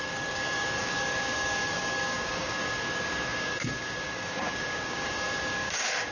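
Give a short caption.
FLSun Q5 delta 3D printer running, with a steady hum made of several fixed tones.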